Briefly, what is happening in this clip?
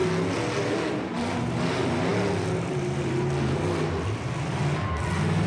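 Several demolition derby cars' engines running loud and revving, their pitches rising and falling against one another.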